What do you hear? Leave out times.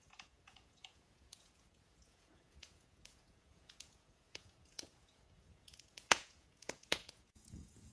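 Small wood campfire crackling, with scattered snaps and pops.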